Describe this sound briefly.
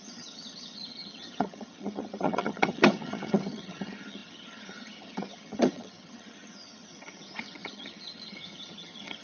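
Oars rattling and clicking as they are handled and fitted into the oarlocks of an Aqua 2800 inflatable PVC boat, in two bouts of quick knocks.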